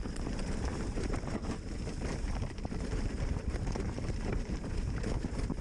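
Mountain bike running fast down a dirt trail strewn with dry leaves: steady tyre noise with many small knocks and rattles as the bike jolts over the rough ground, and wind on the microphone.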